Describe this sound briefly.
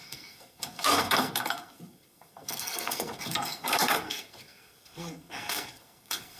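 Plastic hood and body panels of a snowmobile being handled and pressed into place: a string of irregular knocks and rattling thuds, in two clusters with a quieter stretch of small clicks between.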